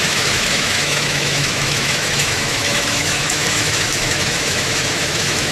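Model trains running on a small tabletop layout: a steady whir of small motors and wheels on the track, with a few faint clicks.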